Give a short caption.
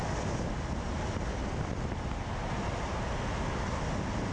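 1998 Sprinter motorhome driving on the road.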